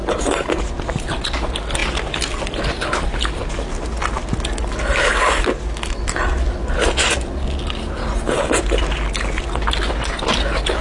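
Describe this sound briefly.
Boiled crayfish shells crackling and snapping as gloved hands peel them, mixed with biting and chewing on the meat; a run of small clicks with several louder cracks scattered through.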